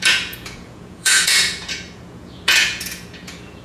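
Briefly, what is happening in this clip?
Torque wrench clicking as the nuts on a VW Type 1 engine's case halves are tightened to 35 foot-pounds.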